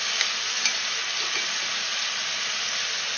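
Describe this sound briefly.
Minced-meat sauce sizzling in a frying pan while a wooden spatula stirs it, with small scraping clicks; the sizzle steps louder a few times.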